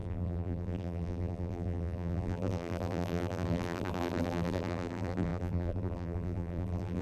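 Seawater washing and lapping among jetty boulders under a steady wind rumble on the microphone. The wash swells for a few seconds about two seconds in, with a couple of light knocks.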